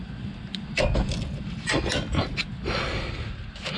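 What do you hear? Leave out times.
Hand work on a Harley-Davidson Ironhead engine's pushrod covers: scattered sharp metal clicks and clinks with short scrapes as the covers are pushed down and snapped into place, over a steady low hum.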